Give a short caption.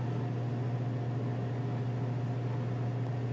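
Steady low machine hum with a hiss over it and no distinct events, the constant background drone of a running fan or appliance.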